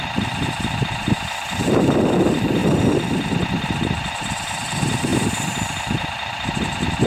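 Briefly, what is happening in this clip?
Radio-controlled model backhoe loader running, with a steady hum and uneven low rumbles that come and go as it drives about.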